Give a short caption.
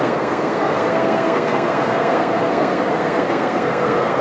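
Kobe Electric Railway 1100-series electric train heard from inside the cab while running: a steady rumble of wheels on rail with faint rail-joint clicks. A traction-motor and gear whine holds one pitch.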